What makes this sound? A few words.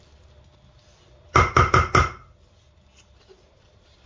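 grater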